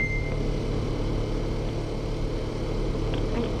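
Motorcycle engine running with a steady low hum under a rushing noise, cutting in abruptly.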